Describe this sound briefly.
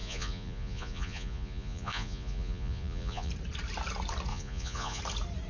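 Water splashing and dripping in a washbasin as a newborn sphynx kitten is washed with a cloth.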